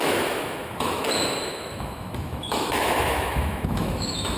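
Squash rally: the ball is struck by racquets and smacks the front and side walls of the court, several sharp hits about a second apart, each ringing out in the hard-walled court.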